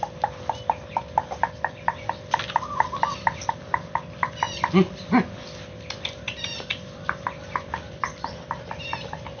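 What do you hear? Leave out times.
Birds calling outdoors.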